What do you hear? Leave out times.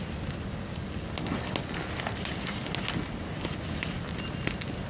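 Campfire burning damp wood, crackling with irregular sharp pops and snaps over a steady low hiss.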